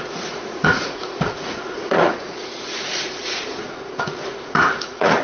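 Wooden rolling pin rolling out sugar cookie dough on a floured metal work surface, with about four sharp knocks of the pin against the surface over quieter rolling and handling noise.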